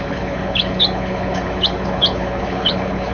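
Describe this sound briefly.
Young chick peeping.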